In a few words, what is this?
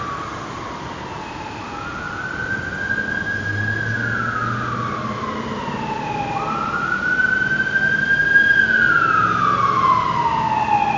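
siren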